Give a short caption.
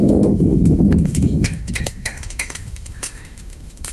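Dry sugarcane leaves and stubble burning in a field.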